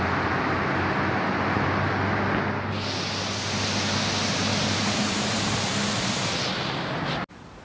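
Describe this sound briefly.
Heavy rain pouring down with a steady hiss, in three separate recordings that cut from one to the next.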